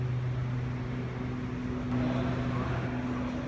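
Steady low mechanical hum filling a large indoor room: a constant low drone with a fainter higher tone above it, over an even background hiss. A short patch of extra mid-pitched noise comes in a little past halfway.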